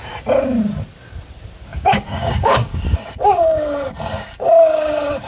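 A dog growling and barking while guarding the food in front of it: two low growls, two short sharp barks about two seconds in, then two longer, drawn-out barks that fall in pitch.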